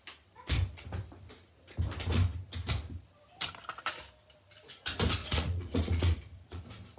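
Toys being handled and shifted close to the microphone: four clusters of bumping, knocking and rustling, with quieter gaps between them.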